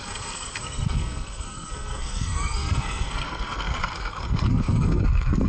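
Electric motor and propeller of an E-flite Valiant RC plane whining, the pitch sliding up and down as the throttle changes for the takeoff roll. Gusts of wind buffet the microphone with a low rumble that grows and becomes loudest over the last second or so.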